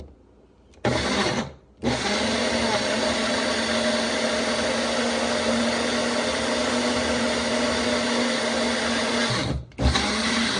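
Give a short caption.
Baby Bullet blender motor pureeing kale, banana and strawberries in apple juice, switched on by pressing the cup down onto the base. A few light clicks as the cup is seated and a short burst come first.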